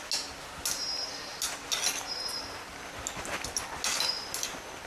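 Metal spoon scraping and clinking against the inside of a stainless steel saucepan, mixing butter cubes into reduced onion and vinegar, in irregular strokes with a faint metallic ring on a few of them.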